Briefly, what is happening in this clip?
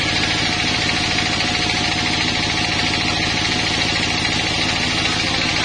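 Band sawmill ripping a pine beam lengthwise: a steady machine drone with a fast, even pulse, under a continuous hiss of the blade cutting through the wood.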